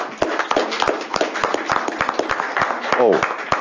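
People applauding, with the separate claps distinct and irregular throughout.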